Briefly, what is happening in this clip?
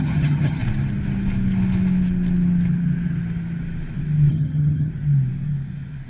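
A car engine and road hum inside a moving car.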